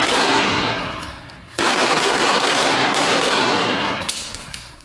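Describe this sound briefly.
A shot timer beeps.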